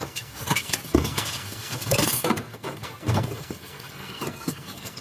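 Irregular knocks and clatter of a metal bus-seat frame being handled and set in place on the wooden floor, a sharp knock about every second.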